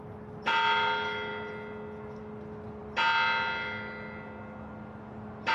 Soundscapes > Other
Bell chimes of St. John’s Church (Jaani Kirik) in Tallinn, Estonia. Recorded at 11:00 on January 20, 2026. Recorded using a Sound Devices MixPre-6 II and a Schoeps MiniCMIT GR microphone. N.Asst was set to -7 dB. The recording was made outdoors in front of St. John’s Church at Vabaduse Square, Tallinn. Air temperature at the time of recording was -7°C. ### 🇪🇪 Eesti keeles Tallinna Jaani kiriku kellamäng kell 11:00 20.jaanuaril 2026.a. Sound Devices MixPre-6 II; Schoeps MiniCMIT GR N.Asst oli -7 dB Temperatuur väljas -7 kraadi C Tallinnas, Jaani kiriku ees Vabaduse väljakul.
bells, chimes, ambien, bell